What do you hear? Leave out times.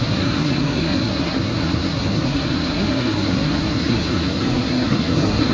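Steady engine hum and tyre noise from a vehicle driving along a smooth asphalt road.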